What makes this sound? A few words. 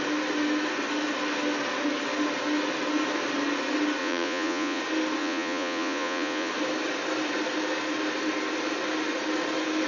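blender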